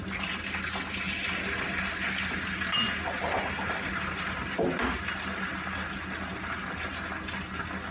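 Eggs frying on an electric griddle, a steady soft sizzle, with two sharp cracks about two and a half and four and a half seconds in, the second louder, as eggshells are broken open.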